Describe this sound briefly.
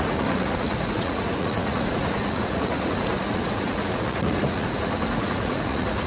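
Crickets singing in a steady, unbroken high trill.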